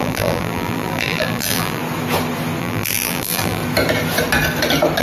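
Steel ladle stirring strained raw-mango pulp in a ceramic pot, with irregular clinks and scrapes of metal against the pot.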